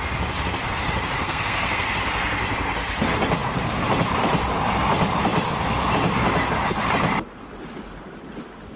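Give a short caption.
Blue sleeper-express passenger coaches rolling past close by, wheels clattering over the rail joints under a steady rushing noise.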